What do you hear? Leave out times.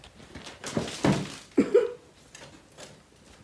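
Miniature poodle puppies playing in a dog bed of toys: soft scuffling, rustling and light clicks of paws.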